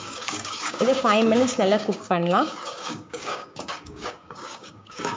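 A wooden spatula stirring and scraping thick mango pulp and sugar around a pan, in repeated rubbing, scraping strokes.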